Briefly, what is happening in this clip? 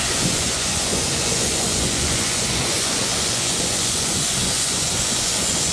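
Small saddle-tank steam locomotive moving slowly off.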